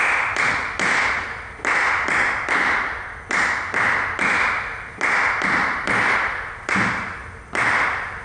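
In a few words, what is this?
taps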